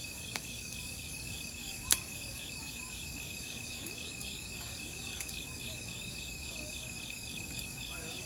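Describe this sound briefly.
Night insects chirping in a steady, high, pulsing trill, with a wood fire in a metal fire pit giving an occasional sharp pop.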